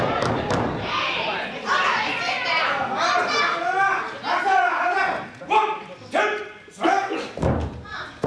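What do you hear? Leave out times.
A wrestler being slammed onto the wrestling ring's mat.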